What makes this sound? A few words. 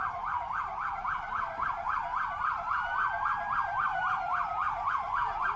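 siren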